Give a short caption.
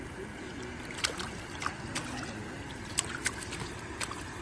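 Farmed shrimp flicking and jumping in a feeding tray lifted from the pond, making scattered sharp clicks and small splashes, over water trickling and dripping from the tray.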